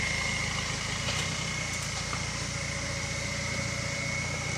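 Turbo-diesel engine of a Toyota 4Runner running steadily at low revs as the truck crawls over rocks, with a steady high whistle above the rumble.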